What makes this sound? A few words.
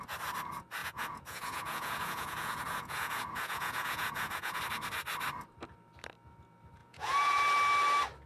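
airbrush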